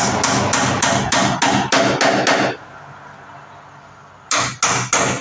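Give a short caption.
Hammer driving nails to fasten an electrical box to a wooden wall stud.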